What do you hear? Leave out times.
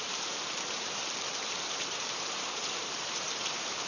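Steady rain: an even hiss of falling rain with scattered faint drop ticks.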